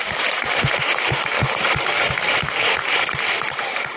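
Audience applauding, with some loud claps close by; the clapping thins out and fades near the end.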